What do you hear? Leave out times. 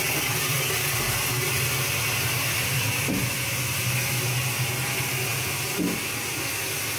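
High-level toilet cistern refilling after a flush: a steady rushing hiss of water with a low hum from the pipes.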